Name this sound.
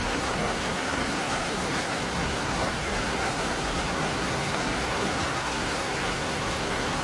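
rain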